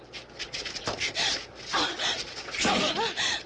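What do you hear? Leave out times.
Two women crying out and grunting in short, shrill outbursts as they fight hand to hand.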